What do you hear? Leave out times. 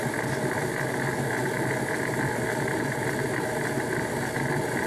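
Bachmann OO gauge Class 4575 Prairie tank model's motor and gear drive whirring steadily as the locomotive runs on rolling-road rollers.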